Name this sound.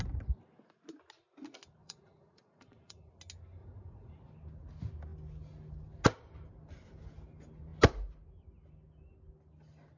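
latch clip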